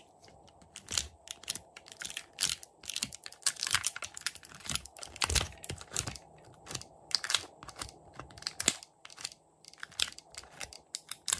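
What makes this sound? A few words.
plastic tray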